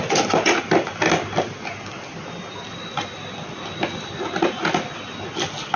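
A parcel of online-ordered products being unpacked by hand: irregular rustling, crinkling and small clicks of packaging being handled and torn open.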